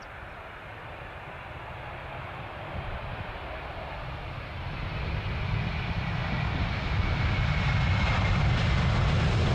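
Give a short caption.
Boeing 777-200 jet airliner landing.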